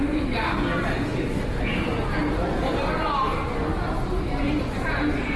East Nanjing Road Station, Shanghai - walking in the station
walking in the station, Binaural recording, Zoom H6+ Soundman OKM II
Shanghai, China, 23 November 2013